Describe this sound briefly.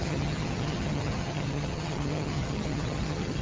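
Manufactured-sand plant machinery running: a steady, even noise from the conveyor belts carrying wet sand and the plant equipment around them, with a faint low hum underneath.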